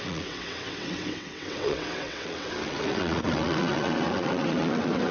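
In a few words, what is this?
power tool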